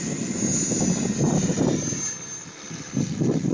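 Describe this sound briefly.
Align T-Rex 550E electric RC helicopter in flight: a high-pitched whine from its motor and drive, with the noise of the rotor growing louder and fading as it moves about.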